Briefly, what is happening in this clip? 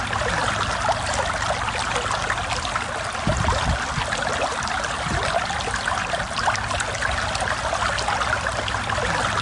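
Water in a home aquarium trickling and splashing steadily, with many fine crackles.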